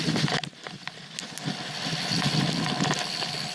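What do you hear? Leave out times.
Trek Full Stache 8 mountain bike riding fast over a dirt trail: tyre and trail rumble that swells and fades in surges, with frequent rattles and knocks from the bike over bumps.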